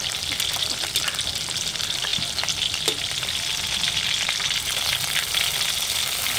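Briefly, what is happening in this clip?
Breaded food frying in hot oil in a pan: a dense, steady sizzle of bubbling oil.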